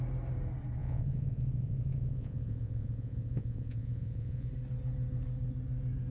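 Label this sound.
boat engine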